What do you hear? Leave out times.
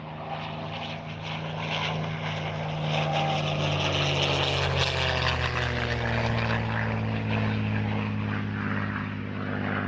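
Propeller-driven piston-engined aircraft flying past.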